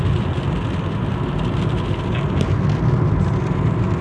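Steady road and engine noise inside a moving car's cabin, heaviest in the low rumble.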